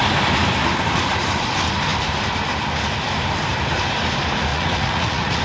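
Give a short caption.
Norfolk Southern freight train rolling past with a steady rumble and faint clatter.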